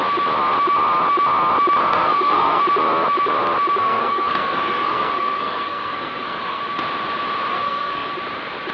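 HF weather-fax (Wefax) signal from NOAA on 12.785 MHz upper sideband, received on a Grundig 750 shortwave radio: a steady tone over static with a rhythmic pulsing from the scanned image lines. About halfway through, the pulsing weakens to a steadier tone and hiss as the signal fades.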